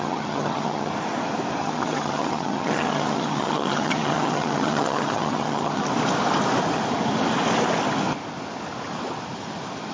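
Water rushing over a small waterfall, a steady white-water rush. It gets louder about three seconds in and drops back about eight seconds in.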